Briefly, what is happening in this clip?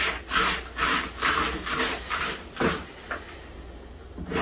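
Hands working moist potting soil in a plastic tub.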